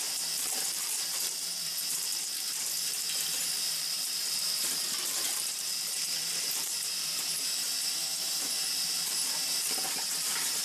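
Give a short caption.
Meccano marble machine running: a steady, dense metallic clatter of the motor-driven shafts and linkages, with glass marbles clicking against the steel strips and each other, over a steady low hum.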